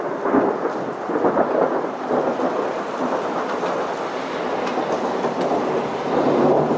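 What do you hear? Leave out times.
Steady hiss of rain.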